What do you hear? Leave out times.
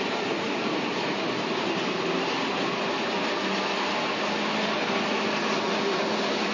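KFQ1300-2000 high-speed paper slitting and rewinding machine running.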